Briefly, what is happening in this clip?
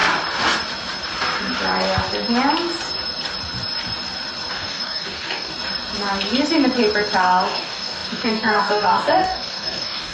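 Paper towel pulled from a wall dispenser with a few sharp rustles.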